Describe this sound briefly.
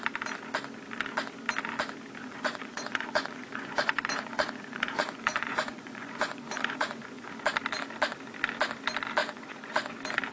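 Mini rhythm machine built from LEGO: pegs on rotating shafts tap piezo sensors, which fire short sampled hits from an ATtiny861A microcontroller through a small speaker.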